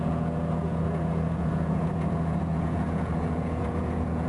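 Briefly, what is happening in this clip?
A boat's engine running steadily, a low hum made of several steady tones over a wash of noise.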